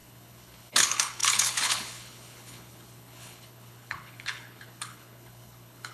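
Small plastic Lego bricks clattering and clicking as they are handled and pressed together, with a louder burst of rattling about half a second in and scattered light clicks after it. A steady low hum runs underneath.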